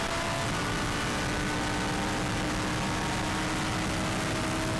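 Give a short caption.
Audi R8 LMS race car's V10 engine, very loud inside the cockpit at racing pace.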